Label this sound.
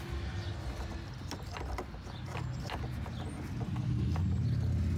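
vehicle engine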